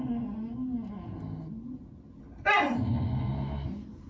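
Two drawn-out vocal calls, each falling in pitch; the second starts suddenly, louder, near the end.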